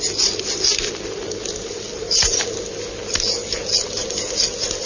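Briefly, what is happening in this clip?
Scissors snipping through hair in a string of irregular crisp snips, over a steady hum from the old film soundtrack.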